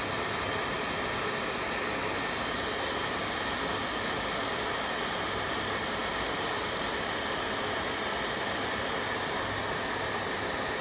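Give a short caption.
Small electric motor of a homemade egg-shell toy helicopter spinning its rotor steadily: an even whirring hiss with a faint whine that wavers slightly in pitch.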